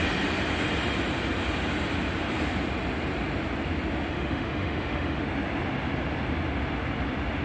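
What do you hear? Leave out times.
Freight train wagons rolling past on the rails: a steady rumble and rolling noise with a faint high whine from the wheels.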